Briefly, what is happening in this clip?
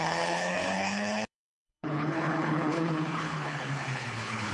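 Rally car engines revving hard, pitch climbing and dropping through gear changes and braking, as cars run a tight chicane on a wet tarmac stage.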